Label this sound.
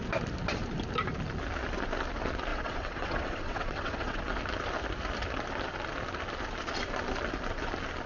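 charcoal fire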